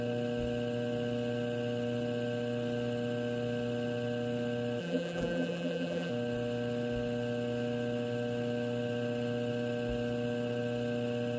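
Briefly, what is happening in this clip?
Electric pottery wheel's motor running at a constant speed with a steady hum.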